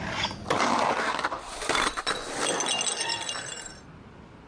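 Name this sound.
impacts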